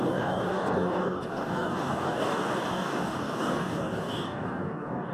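Steady road traffic noise, with a low engine hum underneath.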